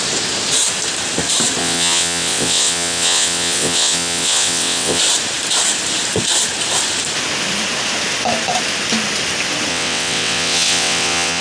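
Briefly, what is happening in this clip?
Steady rain falling.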